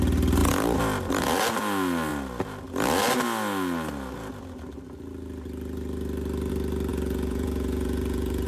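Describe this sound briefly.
A carbureted 2007 Triumph Thruxton's air-cooled parallel-twin engine, breathing through a handmade stainless Iron Cobras Fabrication 2-into-1 GP exhaust with a baffle, is started.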